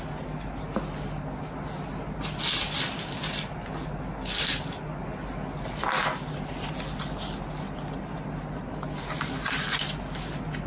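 Merch being handled on a tabletop: a plastic hand fan and a stack of photo cards slide and rustle against a fabric banner, with one sharp tap about halfway through. A faint steady low hum sits underneath.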